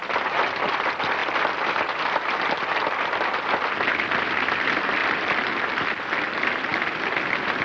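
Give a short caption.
A large crowd applauding, a dense and steady clapping.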